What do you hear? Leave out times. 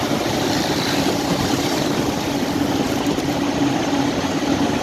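City road traffic heard from inside a moving vehicle: engines running and steady road noise.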